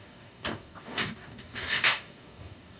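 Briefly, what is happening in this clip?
Scattered clicks, knocks and short scrapes from working the rubber door-boot seal and its tight spring clamp onto the steel lip of a Maytag front-load washer's door opening.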